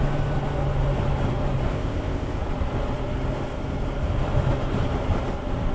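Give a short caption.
Motorcycle engine heard on board, rising in pitch as the bike accelerates.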